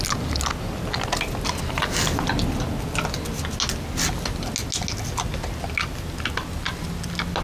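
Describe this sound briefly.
A dog chewing and crunching a raw, half-defrosted turkey leg.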